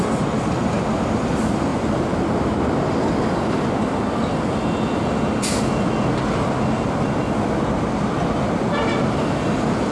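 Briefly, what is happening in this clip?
Steady distant traffic noise over the landscape.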